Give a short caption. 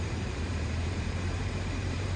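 Cessna 152 cockpit noise: the four-cylinder Lycoming engine and propeller droning loudly with a rush of air in flight.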